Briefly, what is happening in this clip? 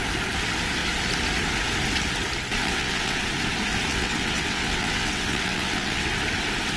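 Shallow river water flowing steadily over a cobble riffle close to the microphone, an even rushing sound.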